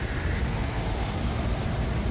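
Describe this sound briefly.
Steady rain falling on wet gravel and onto a shallow stream of muddy runoff water.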